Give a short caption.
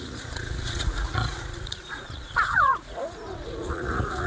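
Lion cubs calling: three short, high cries that fall in pitch.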